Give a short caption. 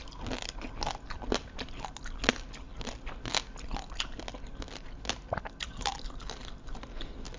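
Close-miked eating: a crunchy food bitten and chewed.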